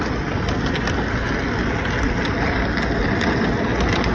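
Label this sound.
model train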